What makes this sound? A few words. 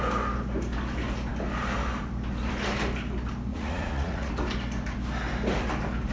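breathing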